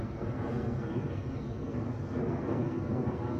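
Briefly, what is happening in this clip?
A steady low drone like a distant engine running, over outdoor background noise.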